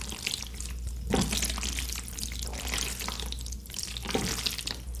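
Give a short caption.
Creamy spaghetti being stirred and tossed with wooden chopsticks, a dense run of wet, sticky squelches and clicks. It is preceded by a few faint sips and swallows of iced cola.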